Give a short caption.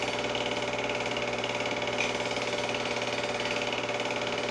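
Film projector running: a steady mechanical whir and clatter of its mechanism.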